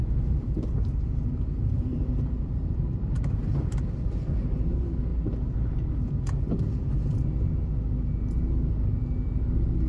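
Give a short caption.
Steady low rumble of a car on the move, with a few faint clicks over it.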